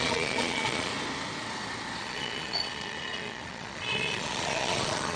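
Road ambience: a motor vehicle's engine rumble fading away as it passes, followed by a few short high-pitched tones.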